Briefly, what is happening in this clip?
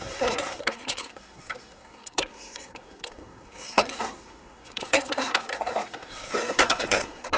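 Mettoy Supertype metal toy typewriter being worked by hand: sharp mechanical clicks and clacks from its type lever and selector dial, coming in irregular clusters of rapid clicks with short pauses between.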